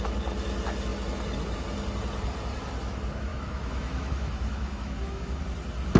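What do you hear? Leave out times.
2013 Ford F-150's 5.0L V8 idling steadily with a low, even rumble.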